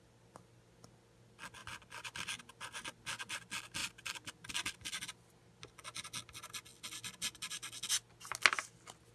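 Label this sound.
pastel stick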